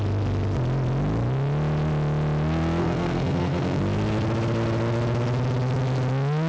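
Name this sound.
motorcycle exhaust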